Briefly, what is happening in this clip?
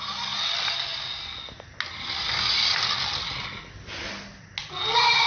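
A battery-powered toy car's small electric motor and plastic gears running as it drives across a concrete floor.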